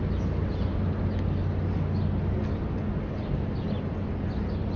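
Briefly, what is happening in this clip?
Urban park ambience: small birds chirping again and again over a steady low hum of city background noise.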